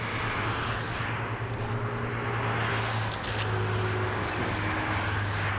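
Highway traffic going by: a broad rush of tyres and engines that swells and eases as vehicles pass, over a steady low hum.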